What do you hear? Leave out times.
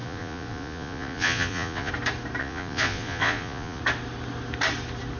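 Steady electrical hum with scattered sharp clicks and clinks of metal being handled: aluminum exhaust pipe and tools knocking on a steel welding cart.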